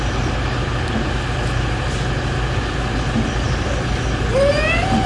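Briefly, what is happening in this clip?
A steady low motor drone, like an engine running.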